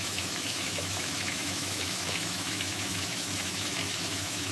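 Potato chunks coated in turmeric frying in oil in a kadai: a steady sizzle with faint crackles.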